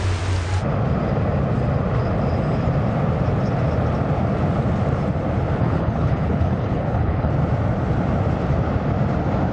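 Large Finnlines ferry passing close, its engines giving a steady low rumble. This follows a brief stretch of shore sound with a low hum and a few short bird calls, which cuts off about a second in.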